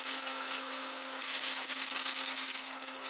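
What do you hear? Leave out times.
MOSFET-driven flyback transformer throwing a high-voltage arc: crackling, hissing bursts with a sharp high whine, over a steady low hum.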